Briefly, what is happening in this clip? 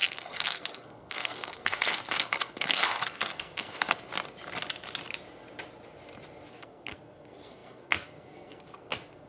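Foil wrapper of an Upper Deck Trilogy hockey card pack being torn open and crumpled.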